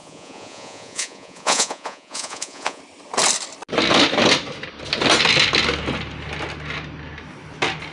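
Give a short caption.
Clicks, taps and light rattles of a Brother MFC-J3530DW printer's plastic housing and screws being worked with a screwdriver during disassembly.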